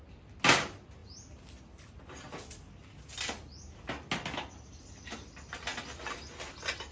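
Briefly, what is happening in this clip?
Scattered metal clanks and knocks of a bench vise being worked and steel pieces being handled on a metal workbench.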